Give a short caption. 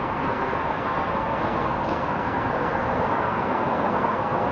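Steady hum of highway traffic crossing the concrete bridge overhead, the tyre noise running on without a break.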